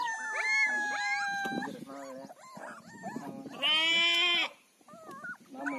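Young Mudhol hound puppies whining and yelping as they jostle together. A long whine slowly drops in pitch over the first two seconds, and a loud, high squeal comes about four seconds in.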